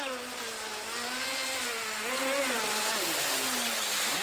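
Battery-powered RC speedboat's electric motor whining as the boat runs across the water, its pitch rising and falling with the throttle and dipping twice, about three seconds in and again near the end.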